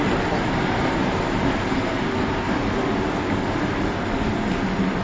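Steady machine noise, an even, continuous rumble and hiss with no distinct beat.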